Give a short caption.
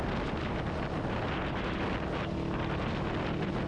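Honda Rebel 500's parallel-twin engine running through a TBR Comp S aftermarket exhaust while riding, its note holding fairly steady, with heavy wind noise on the microphone.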